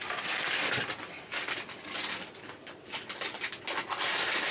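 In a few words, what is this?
plastic bag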